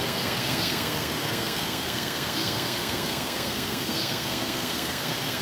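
Steady outdoor background noise, with a faint short high chirp every second and a half or so.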